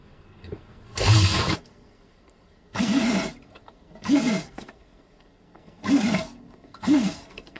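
A sewing machine stitching cotton fabric in five short runs of about half a second each. The whine rises and falls within each run, with pauses between the runs.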